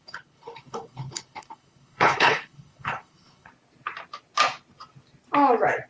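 Trading cards and a clear plastic card box being handled: scattered light clicks and taps, with a few brief louder swishes of cards sliding, the loudest about two seconds in.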